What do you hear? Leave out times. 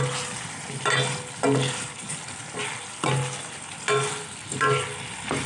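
A spatula knocking and scraping against a steel pan as fried potato wedges are stirred through thick spiced masala.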